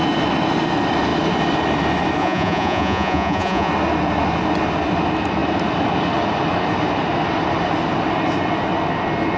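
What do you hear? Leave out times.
McDonnell Douglas MD-80-series airliner taxiing, its rear-mounted Pratt & Whitney JT8D turbofans running at taxi power: a steady rush with a high whine over it, slowly fading as the jet moves away.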